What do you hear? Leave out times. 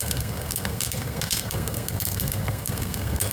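Wood fire crackling, with frequent irregular sharp pops over a low steady rumble.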